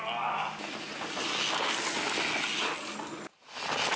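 Mountain bike tyres running through loose, dusty trail dirt with a steady hiss, then, after a sudden brief dropout, a loud close pass with sharp crunching hits of tyres in the dirt near the end.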